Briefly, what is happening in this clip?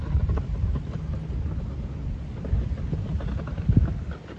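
Gusty wind buffeting the microphone.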